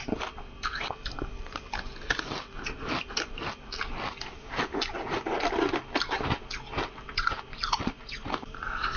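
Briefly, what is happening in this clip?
Shaved ice with passion fruit being crunched and chewed mouthful after mouthful, picked up close by a lapel microphone: a dense, continuous run of crisp crackles.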